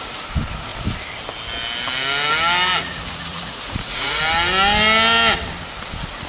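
Young beef calf mooing twice: two long calls of about a second and a half each, both rising and then falling in pitch. A few soft low thumps come before the first call.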